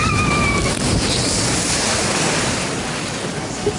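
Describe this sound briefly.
A rider's long, rising scream as the log-flume boat plunges down the drop.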